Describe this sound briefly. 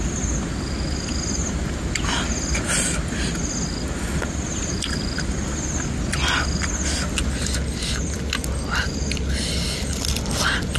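Close-up eating sounds: soft clicks and smacks of chewing and of flesh being pulled from roasted fish, with short high chirps repeating in the background.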